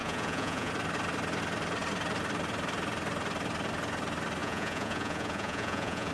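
Steyr 50 tractor's diesel engine idling steadily.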